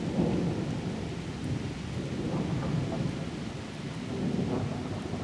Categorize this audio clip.
Sound effects > Natural elements and explosions